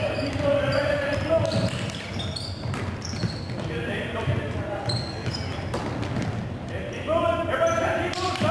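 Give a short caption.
Basketball game on a hardwood gym floor: the ball bouncing in repeated dribbles, shoes squeaking now and then, and players' and spectators' voices echoing in the large hall.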